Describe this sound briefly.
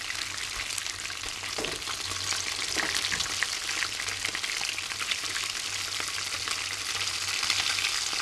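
Chika (Japanese surf smelt) deep-frying bare in hot oil without batter, a steady, dense crackle and sizzle of many fine pops.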